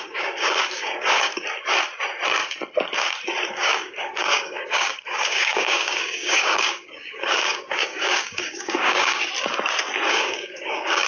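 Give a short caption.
Crunchy shaved ice coated in matcha powder being bitten and chewed.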